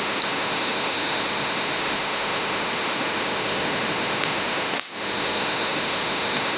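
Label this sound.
campfire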